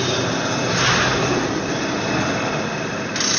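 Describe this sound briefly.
Horizontal veneer slicer running: steady, loud mechanical clatter.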